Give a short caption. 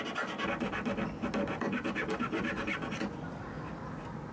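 Hand file rasping in short repeated strokes across the fan blades of a protein skimmer pump's needle-brush impeller, thinning them down.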